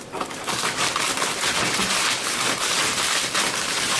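Scissors cutting open a plastic mailing bag: irregular crinkling of the plastic with small snips and clicks.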